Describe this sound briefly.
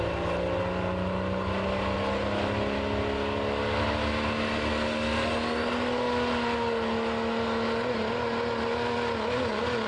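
Turbocharged diesel pickup engine under full throttle pulling a weight-transfer sled.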